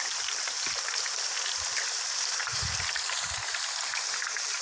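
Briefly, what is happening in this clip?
Thin raw potato slices deep-frying in hot oil, a steady sizzle full of small crackles.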